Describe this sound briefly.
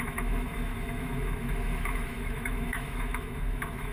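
Steady rush of airflow over a hang glider in flight, buffeting the wing-mounted camera's microphone, with a few sharp ticks scattered through it.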